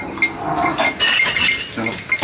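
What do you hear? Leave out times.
Scattered light clinks and tinkles, with a few sharp knocks.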